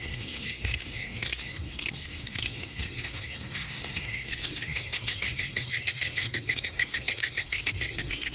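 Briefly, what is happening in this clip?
Swiftlet calls, adult and chick together, as used in a swiftlet lure sound: a dense stream of very rapid clicking trills under a high, wavering twitter, going on without a break.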